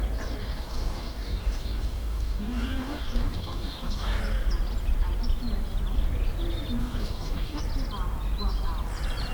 Soundscapes > Indoors
250725 09h50 Gare Albi Madeleine - OKM1
Subject : A train stopping by the Albi Madeleine train station. Date YMD : 2025 July 25 09h50 Location : Albi 81000 Tarn Occitanie France. Soundman OKM-1 in ear binaural microphones. Weather : Light grey sky (with small pockets of light). A few breezes About 16°c Processing : Trimmed and normalised in Audacity.
Albi, Soundman, passing-by, France, Morning, FR-AV2, City, in-ear-microphones, Tarn, OKM1, train-station, in-ear, Friday, SNCF, 2025, train, field-recording, Tascam, OKM-I, grey-sky, Occitanie, 81000, Binaural, July